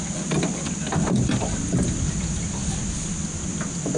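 Several knocks and clunks on the aluminium boat as the men move about and handle gear, the loudest few close together about one and a half seconds in, over a steady low hum.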